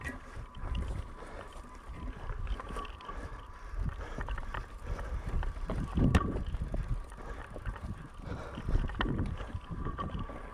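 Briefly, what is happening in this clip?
Mountain bike descending a dirt trail: wind buffeting the microphone and tyres rumbling over the ground, with the bike rattling and knocking over bumps.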